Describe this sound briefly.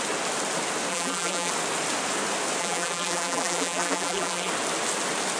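Steady rain falling, an even hiss that holds level throughout, with no thunder.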